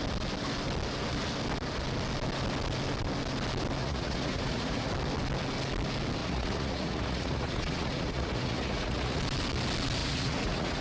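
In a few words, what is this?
train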